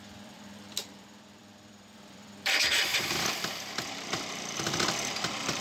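A single sharp click about half a second in, then an add-on electric starter motor suddenly kicks in, cranking a Rajdoot 175's two-stroke single-cylinder engine through its exposed chain and sprocket drive with a loud, irregular clatter.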